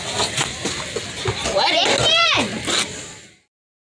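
Children's voices outdoors, with a high-pitched child's squeal rising and falling about two seconds in, over knocks and rubbing from the phone being handled against clothing. The sound cuts off abruptly about three and a half seconds in.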